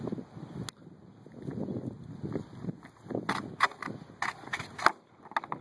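A long wooden pole knocking and clattering on asphalt: a quick string of sharp knocks in the second half, the loudest near the end. Wind rumbles on the microphone underneath.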